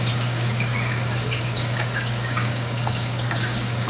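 A faint, steady low hum with scattered small soft clicks and taps from fingers handling wires and a small circuit board.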